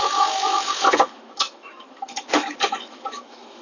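Cordless electric ratchet running fast, spinning a rear brake caliper bracket bolt tight, then stopping abruptly about a second in with a few sharp clicks as the bolt seats. Scattered light metal clicks and knocks follow as the tool is handled.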